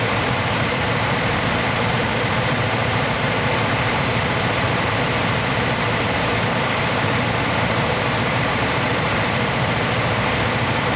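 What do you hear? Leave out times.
Engine and propeller of an Aeronca 7AC Champion light aircraft in cruise-descent, heard from inside the cabin as a steady, unchanging drone with a thin whine above it.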